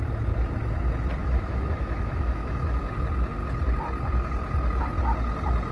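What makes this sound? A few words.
truck engine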